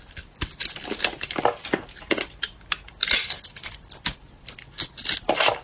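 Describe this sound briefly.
Utility-knife blade cutting and scraping into a hard bar of soap, crisp crunching as chips and flakes break off, in repeated strokes with short pauses between.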